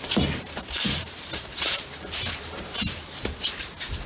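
A hand pressing and turning chicken strips in seasoned flour in a steel bowl: soft, irregular rustling and scrunching of the flour, a few strokes about a second apart, as the coating is worked into crumbly flakes.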